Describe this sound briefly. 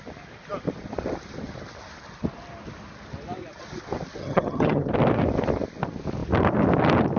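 Wind buffeting the microphone aboard a sailboat under way, with choppy water around the boat.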